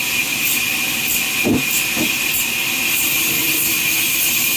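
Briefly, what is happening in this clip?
Horizontal trolley sawmill running with a steady high whine as it saws a log.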